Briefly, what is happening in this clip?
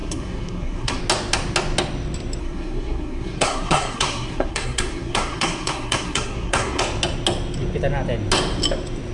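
Hammer striking a metal punch held against a forklift's wheel hub, most likely driving the hub lock nut.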